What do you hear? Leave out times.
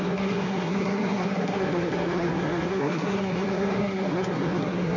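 Farm diesel engine running steadily under load, heard from inside a cab while a combine's unloading auger pours shelled corn into a grain cart. The engine's pitch dips slightly a few times.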